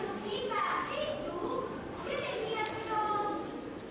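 Children's high-pitched voices speaking.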